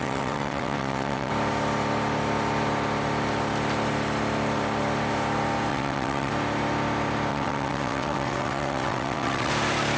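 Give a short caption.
A Fendt 936 tractor and the trailed wood chipper it pulls running steadily at working speed.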